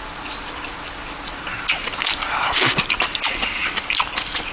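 Close-up chewing and mouth sounds of a person eating kimchi-braised beef short ribs, with scattered small clicks from about two seconds in and a brief low hum near three seconds.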